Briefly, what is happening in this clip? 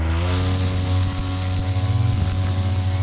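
Backpack brush cutter's engine, driving a trimmer head through a flexible shaft, running at high revs while cutting grass.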